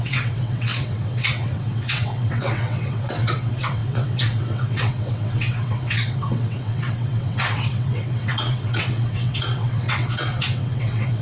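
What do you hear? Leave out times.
Metal chopsticks and a spoon clicking and scraping against ceramic bowls: irregular sharp clicks, a few with a short ring, over a steady low hum.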